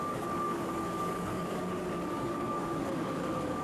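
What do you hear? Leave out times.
A stationary electric train, a Chiba New Town Railway 9800 series, idling at the platform with a steady electrical hum and high whine from its equipment.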